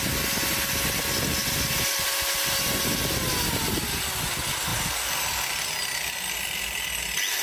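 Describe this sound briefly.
Pumpkin 4-inch 650 W angle grinder (J-series J-G9612) running with no load, a steady high whine.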